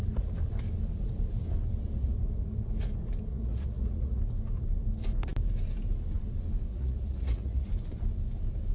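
Steady road and engine rumble inside a moving car's cabin, with a few short clicks and knocks scattered through it.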